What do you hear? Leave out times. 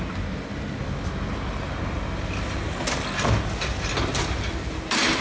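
Excavators and dump trucks at a debris-clearing site, their diesel engines running in a steady low rumble.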